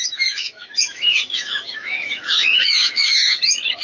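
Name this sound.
parrots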